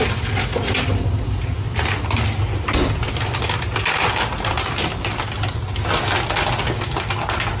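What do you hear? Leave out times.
Irregular clicks and crinkles of a plastic bag of shredded cheese being opened and handled.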